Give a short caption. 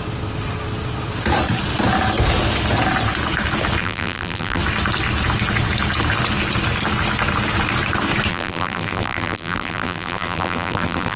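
Kitchen sounds: a lidded pot of bean sprouts bubbling at the boil.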